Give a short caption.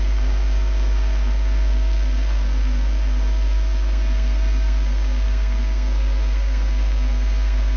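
Steady electrical mains hum with a stack of overtones, unchanging throughout, with a few faint ticks.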